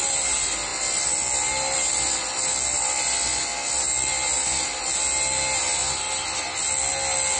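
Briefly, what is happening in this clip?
FABTEC MR-13A drill bit sharpener grinding the point of a twist drill as the bit in its collet chuck is turned against the wheel: a steady rasping grind that starts suddenly and wavers with the turning.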